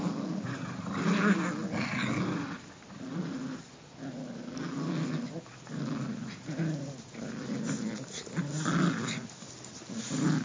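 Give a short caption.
Dogs growling in play during a tug-of-war over a toy, in irregular rumbling bursts one after another.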